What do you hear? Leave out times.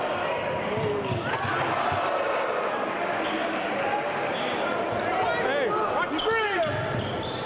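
Live gym sound during a basketball game: a ball dribbled on a hardwood court, sneakers squeaking, and the crowd chattering and calling out in a large echoing hall.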